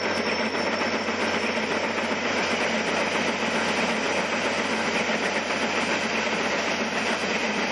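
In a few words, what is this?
train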